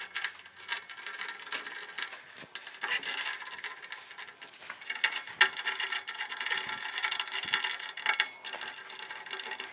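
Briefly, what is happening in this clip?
Metal parts of a Kity 1619 table saw's crosscut carriage being handled and fitted by hand: scattered light clicks and knocks.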